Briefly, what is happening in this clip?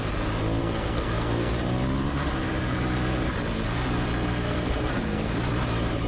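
2017 Honda Grom's 125 cc single-cylinder four-stroke engine, through an Arrow X-Kone exhaust, revving up and down under load off-road, its pitch rising and falling with the throttle.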